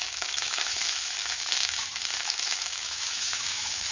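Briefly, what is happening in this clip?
Tomato wedges sizzling and crackling in a little hot oil in a ceramic-coated frying pan, as a wooden spatula turns them.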